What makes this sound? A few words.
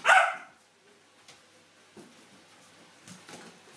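dog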